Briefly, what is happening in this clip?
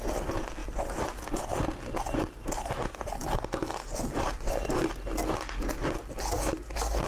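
Biting off and chewing mouthfuls of frost-covered block ice, sharp crisp crunches and crackles over and over.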